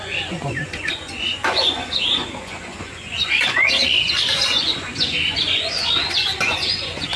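Small birds chirping and calling in quick short notes, busiest from about halfway through, with a couple of faint knocks.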